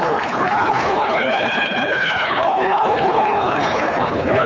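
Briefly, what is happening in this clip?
Basketball game on a hardwood gym floor: sneakers squeaking, the ball bouncing and voices from players and spectators in an echoing hall.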